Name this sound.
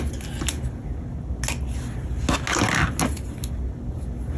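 marker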